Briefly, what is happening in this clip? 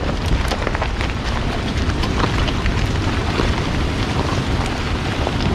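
Off-road vehicle driving along a rough dirt-and-gravel trail.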